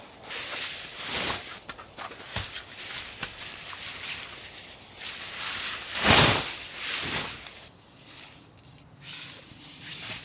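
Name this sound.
tent fabric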